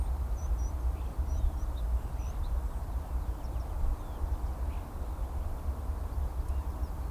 Haidfeld, Vienna City Limits - Haidfeld (schuettelgrat, excerpt)
Fieldrecording, Dusk, Transition